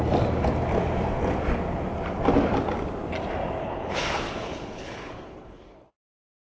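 Rumbling noise with a few knocks and a louder burst of hiss about three and a half seconds in, fading out to silence about five and a half seconds in.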